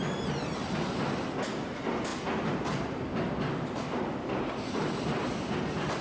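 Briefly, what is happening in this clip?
A train rumbling and clattering past on a railway viaduct.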